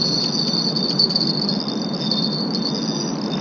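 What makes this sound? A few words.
insect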